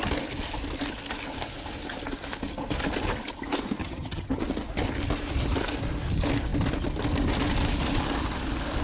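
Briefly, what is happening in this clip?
2018 Santa Cruz Hightower LT mountain bike descending a rocky dirt trail: tyres crunching over dirt and stones, with constant rattles and knocks from the bike over the rough ground and a steady hum underneath.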